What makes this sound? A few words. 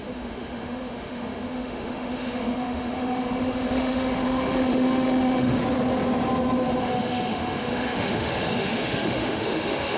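passenger train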